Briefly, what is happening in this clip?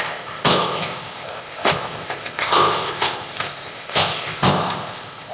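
A basketball in a large gym: a string of sharp thuds as the ball is passed, caught and hits the hardwood floor, each echoing through the hall.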